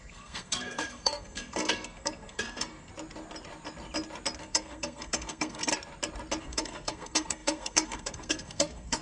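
Spark plug spanner fitting and tightening a new spark plug in a small petrol water-pump engine: metal clicking and ratcheting in quick, uneven succession.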